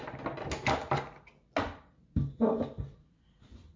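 Handling noises close to the microphone: several sharp knocks and clatters with rustling as objects are set down and picked up, busiest in the first three seconds, then dying down.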